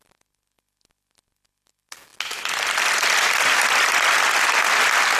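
Audience applauding, starting about one and a half seconds in and cutting off suddenly near the end.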